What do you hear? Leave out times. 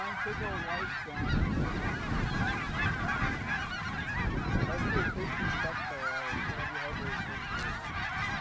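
A large flock of snow geese calling overhead: a constant din of many overlapping honks, with a low rumble underneath.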